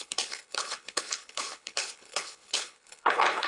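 Deck of tarot cards being shuffled by hand: quick papery strokes about three a second, with a longer, louder rush of cards near the end.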